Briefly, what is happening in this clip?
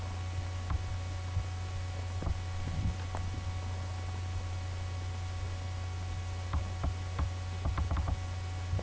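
Steady low electrical mains hum in the recording.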